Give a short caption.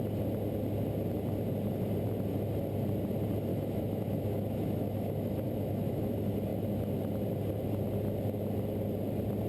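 Robin DR400 light aircraft's piston engine and propeller running steadily in flight, heard inside the cockpit as a loud, even, low-pitched drone.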